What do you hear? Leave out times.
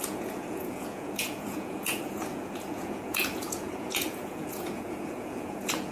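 Close-miked eating of thick-cut potato fries dipped in sauce: soft wet chewing with a scattering of sharp mouth clicks.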